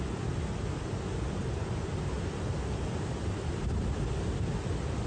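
Fast-flowing floodwater rushing past, a steady, even noise of churning water.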